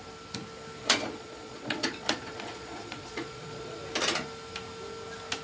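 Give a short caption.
Irregular sharp clicks and taps of wires, plastic connectors and pliers being handled while wiring a microwave oven's high-voltage transformer.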